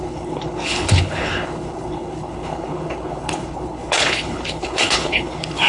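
Handling noises: a dull low thump about half a second in, then a few sharp clicks and taps in the last two seconds as a plastic drink bottle is lifted, drunk from and lowered.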